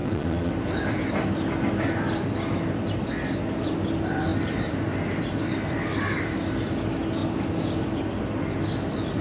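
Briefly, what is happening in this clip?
Crows cawing off and on, with short bird calls scattered through, over a steady low hum and outdoor background noise.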